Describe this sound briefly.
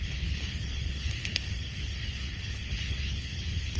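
Steady outdoor ambience: a dense, high, insect-like chorus over a low rumble.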